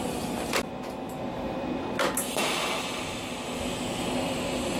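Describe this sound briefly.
TIG (argon) welding arc hissing steadily.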